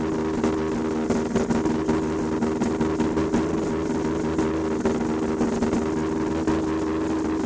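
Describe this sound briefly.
Rebuilt three-rotor Mazda 20B rotary engine idling, the exhaust pulsing unevenly at the tailpipe.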